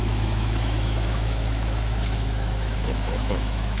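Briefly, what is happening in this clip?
Mini excavator's diesel engine running steadily over the rush of fast-flowing stream water.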